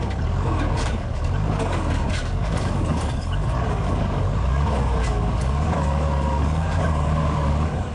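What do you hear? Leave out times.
Kubota farm tractor's diesel engine idling steadily.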